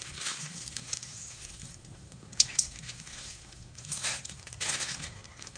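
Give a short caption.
Thin clear plastic shower cap scrunched and rubbed between the fingers: a continuous crisp crinkling and crunching that eases off briefly a few times.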